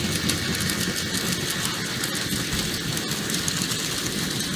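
HO scale model freight train rolling along the layout track: a steady rolling noise with light, irregular clicks from the wheels on the rails.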